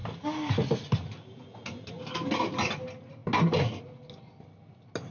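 Metal spoon clinking and scraping in a ceramic bowl while eating, a run of small clicks and scrapes with two louder clanks a little past halfway, then one last click near the end.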